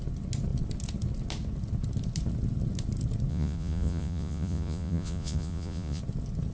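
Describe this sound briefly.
Wood fire burning in a fireplace: a steady low rumble of flames under constant irregular crackling from the burning logs, with a few louder, sharper pops now and then.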